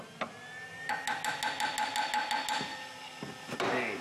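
A hammer taps quickly on a secondary air injection switch valve that is stuck closed: about ten light taps in a second and a half, then one harder hit near the end. Under the taps runs the whine of the electric air injection pump, rising in pitch for the first second and then steady.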